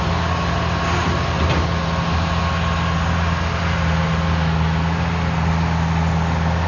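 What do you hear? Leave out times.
Bobcat skid steer engine running steadily under load, a constant hum, while it drives a quick-attach rotary brush cutter through grass and undergrowth.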